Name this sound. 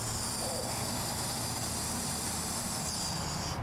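water flow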